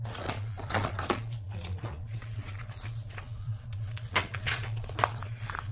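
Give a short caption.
Grocery packaging being unpacked by hand: plastic and cardboard crinkling and rustling, with sharp taps and knocks as boxes and plastic tubs are set down on a table.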